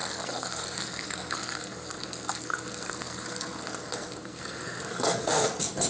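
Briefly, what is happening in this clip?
Hot cooking water pouring out of a tilted steel pot through a perforated steel colander as parboiled cassava is drained.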